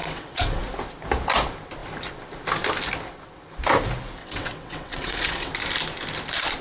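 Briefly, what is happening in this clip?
Foil trading-card pack wrappers being torn open and crinkled by hand, with about five sharp crackles of the foil amid steady rustling as the cards are pulled out.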